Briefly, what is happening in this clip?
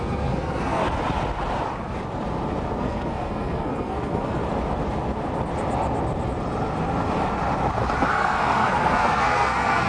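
Steady road noise from inside a moving car's cabin: tyres and engine running at highway speed.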